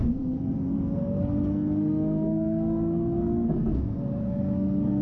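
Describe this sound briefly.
Vortech-supercharged Nissan 350Z engine heard from inside the cabin making a drag-strip pass. It rumbles low and uneven at the line.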